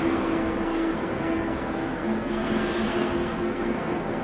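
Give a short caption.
Steady running noise of a moving vehicle heard from a roof-mounted camera: road and wind rumble.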